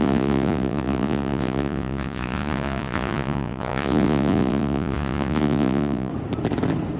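Aerial fireworks bursting in quick succession: a dense run of sharp cracks and bangs over a continuous rumble, with a fresh surge of bursts about three and a half seconds in.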